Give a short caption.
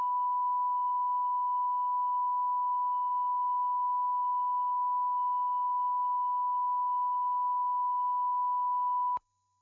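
Tape alignment tones at the head of an analog master-tape transfer.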